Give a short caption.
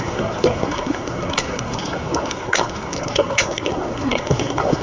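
Water plopping and dripping at irregular intervals over a faint steady trickle.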